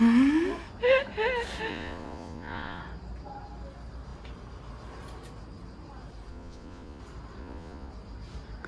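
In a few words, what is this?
voice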